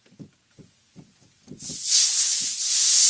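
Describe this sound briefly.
Foley sample of a chiffon dress moving, played through a bandpass filter with its cutoff set very high.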